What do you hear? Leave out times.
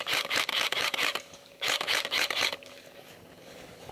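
Airsoft rifle fire.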